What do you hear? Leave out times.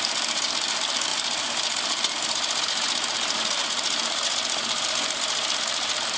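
Toshiba IBS 200 banknote counting machine running, feeding and counting a stack of notes with a steady whirr.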